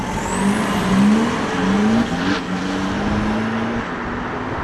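Lowered Audi A3 hatchback's engine accelerating away. Its pitch climbs and drops back twice as it shifts up, then holds nearly steady as the car moves off.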